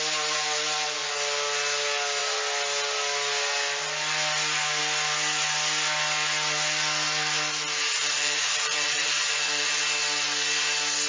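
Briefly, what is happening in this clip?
Makita 18V cordless random orbit sander running, with the hiss of the pad abrading a walnut and epoxy board. The motor hum holds steady but shifts slightly in pitch a few times.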